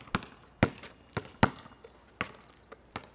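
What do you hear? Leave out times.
A basketball being dribbled on a concrete court.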